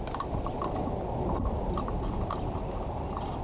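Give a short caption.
Hands refitting a car wheel.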